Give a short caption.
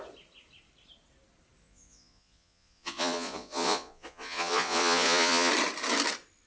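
Scraping and rustling as a wooden door is handled and pulled away from a brick wood-fired oven's mouth.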